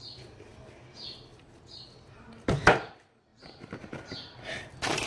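Handling noise from the recording phone: a single sharp knock about two and a half seconds in as it is set down, and a burst of rustling near the end. Faint short high hisses recur in the background.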